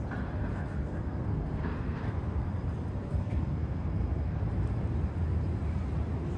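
City street ambience: a steady low rumble of downtown traffic, with no single event standing out.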